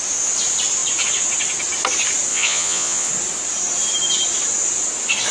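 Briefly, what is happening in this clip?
A steady high-pitched insect chorus.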